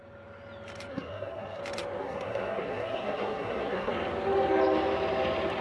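Locomotive-hauled passenger train running, a steady rumble that fades in. The locomotive's horn sounds once, briefly, about four and a half seconds in.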